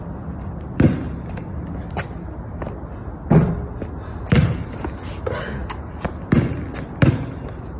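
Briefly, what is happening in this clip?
Basketball bouncing on an outdoor hard court: about a dozen sharp thuds at uneven intervals, a few much louder than the rest.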